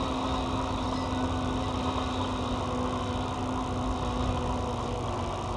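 Steady drone of cable-logging machinery, an engine with a constant humming tone, as the grapple carriage runs along the skyline cable.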